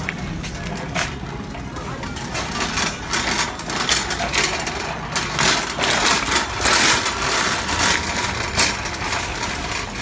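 Wire shopping cart being pushed, its wheels rolling and the metal basket rattling, clattering loudest about halfway through as it crosses the doorway threshold onto rough concrete.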